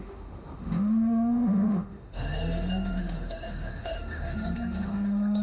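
Cows mooing in long, low calls, about three of them, with cowbells starting to ring steadily a little over two seconds in.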